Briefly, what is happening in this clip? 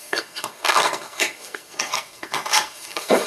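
Wooden dowels, a steel saw blade and small wooden and metal fittings being handled and set down on a workbench: scattered clicks, knocks and light clinks.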